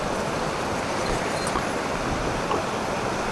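Small forest stream cascading over mossy rocks: a steady rush of water.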